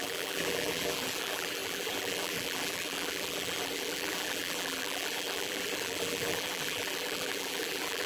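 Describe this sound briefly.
Electric hand mixer switched on at a low setting, its motor running with a steady whirring hum as the beaters cream butter and caster sugar in a bowl.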